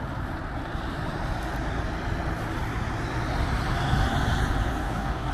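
Steady road traffic: cars driving on a multi-lane road, swelling louder for a second or so about three and a half seconds in.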